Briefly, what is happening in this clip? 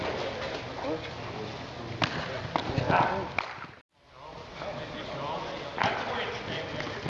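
Reverberant indoor sports-hall ambience: indistinct voices echoing around a large hall, with a few sharp knocks.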